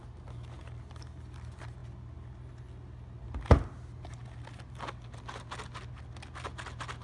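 A paperboard poker chip box full of chips being handled on a table: small scattered taps and scrapes, with one sharp knock a little past the middle. A steady low hum runs underneath.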